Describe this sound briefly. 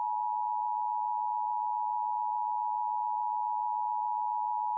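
Emergency Alert System SAME header.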